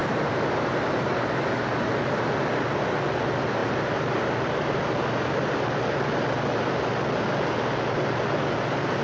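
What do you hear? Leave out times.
Large hydroelectric generators in the Hoover Dam powerhouse running: a loud, steady roar with a low hum beneath it.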